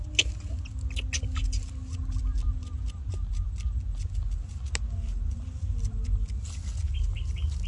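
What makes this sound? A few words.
monkey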